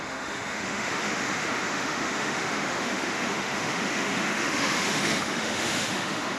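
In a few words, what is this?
sea waves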